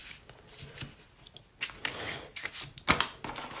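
Scored cardstock being folded and pressed flat by hand: soft, intermittent paper rustling and sliding, with a sharper crackle about three seconds in.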